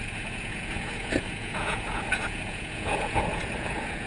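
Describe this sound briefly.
A pickup truck's door opening.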